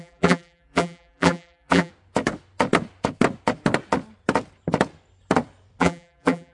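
Two hammers, one a claw hammer, pounding through freezer paper onto flowers laid on wooden boards: a rapid, uneven run of about three blows a second from two people striking at once.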